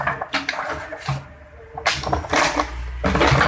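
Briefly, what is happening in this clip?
Plastic washbasin knocking and scraping on concrete as kittens tip and roll it over, with the loose plastic container inside it rattling, and several short high squeaks.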